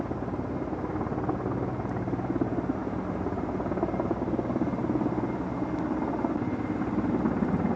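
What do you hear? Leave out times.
Helicopter in flight.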